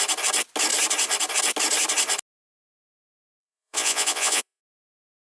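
Pen scratching across paper in quick strokes, as when writing by hand. It runs for about two and a half seconds with a brief break, then comes again in one shorter burst about four seconds in.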